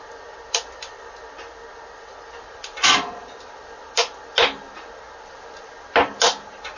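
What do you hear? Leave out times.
Kuma wood stove burning on glowing coals behind its closed glass door, giving off several sharp, irregular pops and ticks, some in quick pairs.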